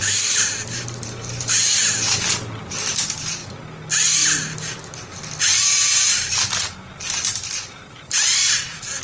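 Lego Mindstorms NXT robot's motors and gears whirring in about five short bursts, each half a second to a second long, as it grips and turns the layers of a Rubik's Cube, with short plastic clicks between the bursts.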